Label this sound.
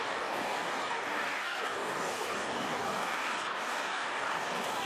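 freight train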